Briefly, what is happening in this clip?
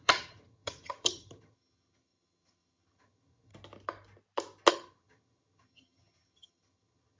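AA batteries being pressed into the spring contacts of a handheld meter's plastic battery compartment.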